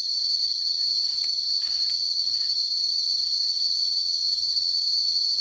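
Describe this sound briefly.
Steady, high-pitched drone of insects, unbroken throughout.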